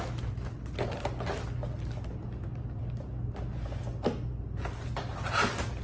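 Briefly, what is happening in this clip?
Clear plastic takeout bag rustling and crinkling while a cardboard box, a foam clamshell container and a sauce cup are lifted out and set down on a table, with scattered light knocks.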